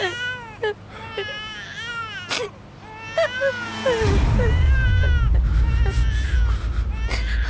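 Infant crying in repeated high wails that rise and fall. About halfway through, a deep low rumble comes in underneath and becomes the loudest sound.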